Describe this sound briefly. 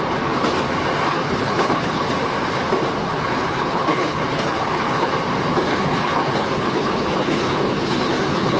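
Shin-Keisei 8000 series electric train running, heard from the driver's cab: steady rolling noise of wheels on rail with clickety-clack over rail joints and a steady whine.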